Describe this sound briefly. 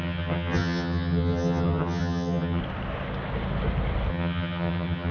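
Wind buffeting an action-camera microphone over choppy open water, with a steady low hum underneath.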